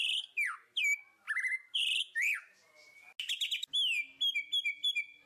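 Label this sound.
songbird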